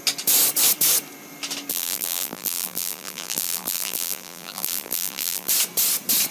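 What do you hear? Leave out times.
Compressed-air paint spray gun spraying in rapid short hissing bursts.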